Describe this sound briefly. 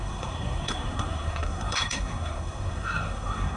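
Metal spoon and fork clinking against bowls a few times.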